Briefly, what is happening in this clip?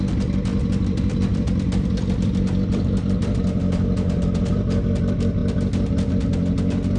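1980 Kawasaki KZ750 LTD motorcycle engine idling steadily at a fast, even beat.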